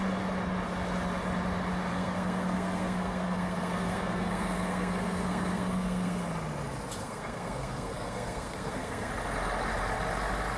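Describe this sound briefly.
Heavy diesel truck engines running.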